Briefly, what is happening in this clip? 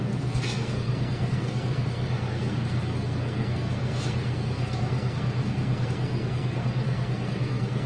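A steady low machine hum, with a few faint short rustles and clicks of plastic wrap being handled.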